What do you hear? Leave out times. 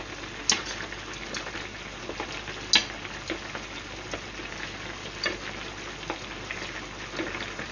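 Beef nimono boiling hard in a frying pan over high heat to reduce the simmering liquid, bubbling and sizzling steadily.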